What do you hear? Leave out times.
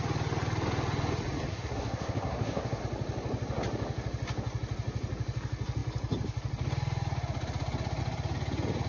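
Suzuki GSX-R150's single-cylinder engine running as the motorcycle is ridden along, recorded from on the bike, with a low, steady throbbing beat.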